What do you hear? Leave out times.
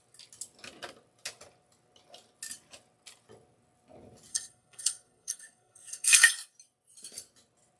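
Small tin milk pails and a wire wreath frame clinking and rattling as they are handled on a table.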